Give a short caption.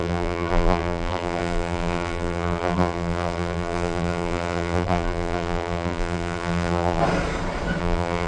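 KA Cikuray passenger train running along the rails, its wheels clacking over rail joints at irregular intervals over a steady low drone.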